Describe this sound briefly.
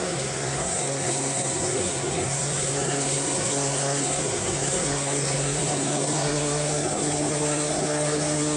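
Boat motor running steadily.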